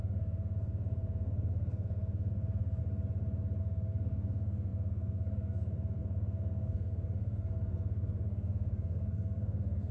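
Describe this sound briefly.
V/Line VLocity diesel railcar running at speed, heard from inside the carriage: a steady low engine drone with a faint steady whine above it, unchanging throughout.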